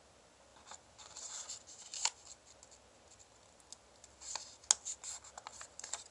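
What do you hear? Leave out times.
A sheet of origami paper being handled and folded by hand.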